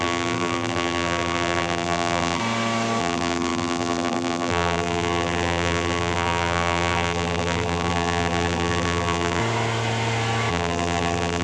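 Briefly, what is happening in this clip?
Small engine running at a constant high speed over a rushing of air.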